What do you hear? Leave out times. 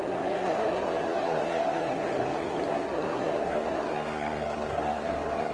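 Airboat engine and propeller running under way, a loud, steady drone.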